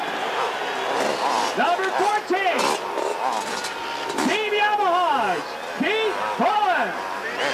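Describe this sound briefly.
A stadium PA announcer's voice, drawn-out and echoing, continuing the rider introductions.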